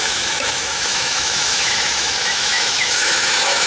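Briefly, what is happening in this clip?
Wet, beer-braised chicken thighs sizzling and hissing on a hot charcoal grill grate.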